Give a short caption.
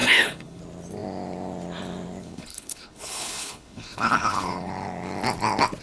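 A dog and a Siamese cat sparring.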